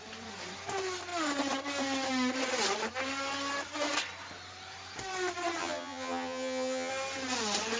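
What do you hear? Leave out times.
Electric power saw cutting wood, its motor pitch sagging again and again as the blade bites and rising back as it frees up, with quieter spells of lighter running between cuts.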